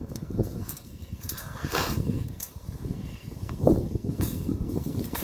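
Rustling and light clicks from a wire-mesh rabbit cage trap being handled over dry grass, with a steady low rumble of wind on the microphone.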